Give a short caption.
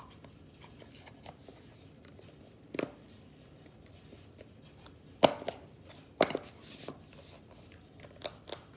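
Hands handling a small cardboard AirPods box at a desk: light taps and rustles, with a few sharp knocks as it is set down or bumped.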